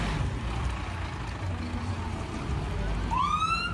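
Fire and rescue truck pulling away, its diesel engine running low, while its siren gives short wails that rise in pitch and cut off: one ends just at the start, and another starts about three seconds in and stops abruptly.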